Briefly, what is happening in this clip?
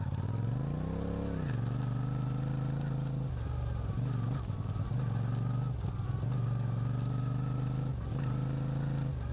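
CFMOTO 450MT's parallel-twin engine running under way, its pitch climbing, dropping and stepping with the throttle.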